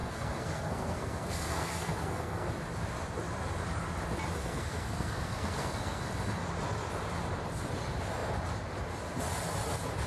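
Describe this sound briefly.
Loaded coal hopper cars of a BNSF coal train rolling past close by: a steady rumble and clatter of steel wheels on the rails.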